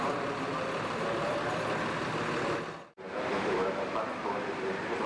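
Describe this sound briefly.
Steady garage din: a vehicle engine running with indistinct voices in the background.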